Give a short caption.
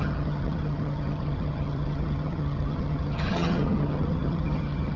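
Heavy diesel engines of lorries and container-handling machines running steadily.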